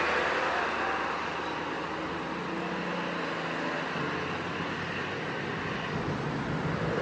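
Jet engine noise from an Airbus A330-300 climbing out after takeoff, heard from the ground as a steady rushing rumble that grows louder about six and a half seconds in.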